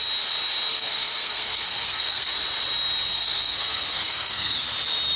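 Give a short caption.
Circular saw with a Diablo blade cutting an aluminium road sign.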